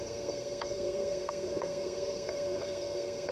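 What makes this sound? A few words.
hum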